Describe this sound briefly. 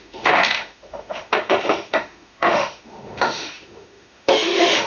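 Small plastic toy figures and props being picked up, tapped and slid across a desk: an irregular string of light clicks, knocks and rubbing.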